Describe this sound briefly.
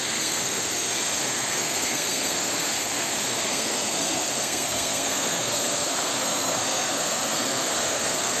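Mountain stream tumbling over rocks in small cascades.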